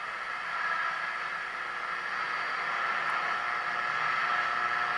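1940 Stewart Warner Model 13-5U2 tube radio's speaker giving a steady static hiss while tuned to a weak AM broadcast station. The station can now be received after the replacement of a capacitor in the detector and oscillator circuit, which made the set a little more sensitive.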